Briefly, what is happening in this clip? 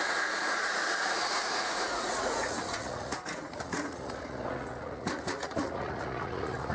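Shop vacuum running steadily with a thin high whine, its hose worked inside a sheet-metal squirrel-cage blower housing.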